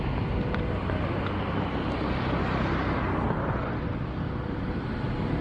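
Diesel locomotive hauling a short train across a sea bridge, heard as a steady low engine rumble mixed with wind noise on the microphone. The hiss swells for a moment about three seconds in.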